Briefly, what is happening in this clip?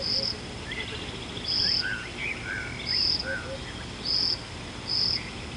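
Outdoor wildlife ambience.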